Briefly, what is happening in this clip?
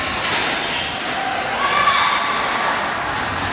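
Squash rally.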